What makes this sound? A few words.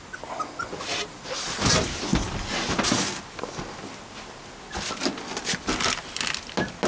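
puppies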